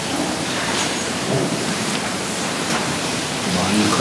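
Steady hiss of room noise in a large hall, with faint low voices and a few soft clicks.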